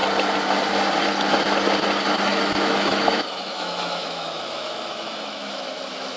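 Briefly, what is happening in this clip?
Small crawler bulldozer's diesel engine running steadily while pushing soil.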